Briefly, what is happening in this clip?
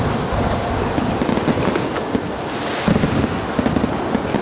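Fireworks finale: aerial shells bursting in quick succession with dense crackling.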